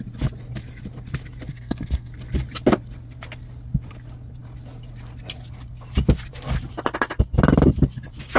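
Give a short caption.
Scattered clinks and knocks of metal grinder parts and tools being handled and set down on a workbench, over a steady low hum.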